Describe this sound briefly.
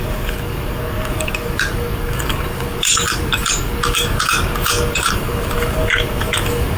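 Small plastic toy cement mixer truck being turned over in the hands, giving irregular light clicks and taps of hard plastic, over a faint steady hum.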